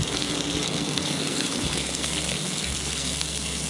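Sliced onions sizzling steadily as they fry in hot coconut oil and ghee in a pan.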